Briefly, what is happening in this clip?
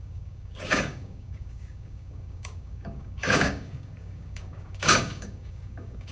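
Cordless power tool spinning the threaded rod of a pulley-spreading tool to open a CVT pulley so the drive belt can be slid on. It runs in a few short blips.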